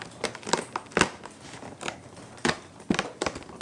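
Advent calendar compartment being opened by hand and its packaging handled: an irregular run of sharp clicks and crackles, several of them louder.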